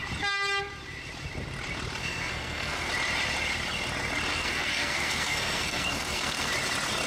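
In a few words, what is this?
diesel locomotive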